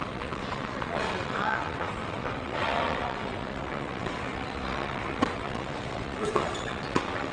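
Three sharp knocks of a tennis ball struck by rackets and bouncing on the hard court, in the last few seconds as the serve goes in and a rally starts, over voices talking in the background.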